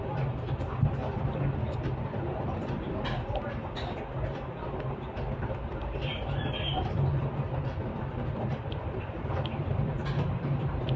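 A pen writing on paper: faint scratching and small ticks over a steady low hum, with one sharp click about a second in.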